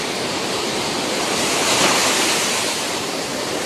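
Ocean surf breaking and washing up the sand, swelling louder about halfway through.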